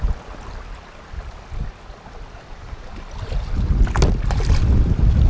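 Wind buffeting the microphone over choppy waves lapping against a kayak as it is paddled through rough water; the wind rumble grows louder from about halfway through, with a brief splash about four seconds in.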